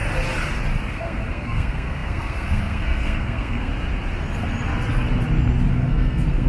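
City street traffic, with a motor vehicle's low engine hum growing louder in the second half as it comes close.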